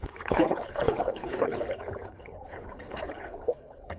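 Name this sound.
waterfall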